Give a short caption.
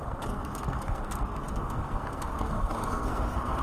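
Wind rushing over the microphone and tyre noise from a Black Tea Bonfire X electric motorcycle ridden at about 35 to 45 km/h, with no engine sound.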